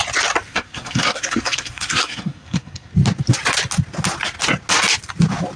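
Paper backing sheet of a large vinyl decal rustling and crinkling in irregular bursts as hands peel and handle it, with a few soft knocks.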